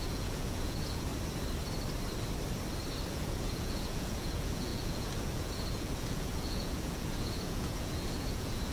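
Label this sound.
cricket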